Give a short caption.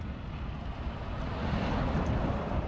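Wind buffeting a microphone mounted low on a moving pedal trike, over the rumble of tyres rolling on asphalt, with scattered small clicks and rattles from the front suspension and steering.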